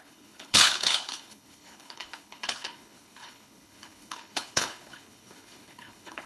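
Clicks and knocks of a red plastic pull-along toy squirrel being picked up and handled by a toddler, the loudest clatter about half a second in and more knocks around two and a half and four and a half seconds in.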